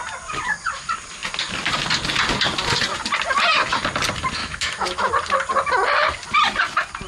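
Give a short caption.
Chickens clucking in a coop.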